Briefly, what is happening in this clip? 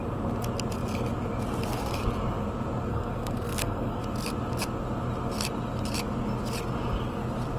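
Pencil and plastic torpedo level scraping and tapping against a brick wall as marks are made.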